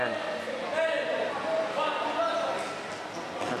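Several men's voices shouting short calls, echoing in a large hard-floored hall as a dodgeball game opens, with the bounce of rubber dodgeballs on the floor.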